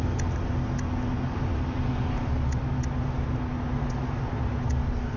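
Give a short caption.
Road and engine noise inside a pickup truck's cab while driving at highway speed: a steady low rumble with a constant hum.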